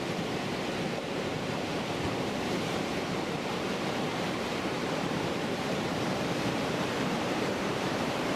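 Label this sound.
river rapids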